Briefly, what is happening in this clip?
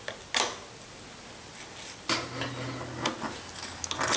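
Bicycle brake cable housing and steel inner cable being handled and fed into a brake lever's barrel adjuster: scattered small clicks, rubs and rustles.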